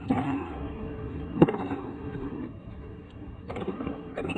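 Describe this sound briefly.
Tennis ball struck by rackets and bouncing on a hard court, a string of sharp pops over a low steady arena murmur.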